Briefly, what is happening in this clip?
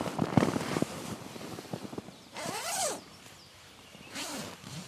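Hammock and sleeping-bag fabric rustling as someone shifts about inside a netted hammock.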